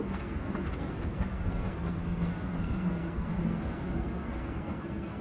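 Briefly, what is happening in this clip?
Old Länderbahn-era passenger coaches of a heritage steam train rolling past, their wheels rattling and clacking over the rail joints, with a faint low drone underneath.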